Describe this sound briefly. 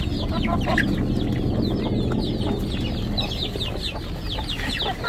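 Chickens clucking as they feed, over a steady chatter of short, high chirps.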